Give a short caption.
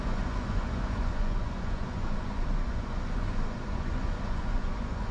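Car driving.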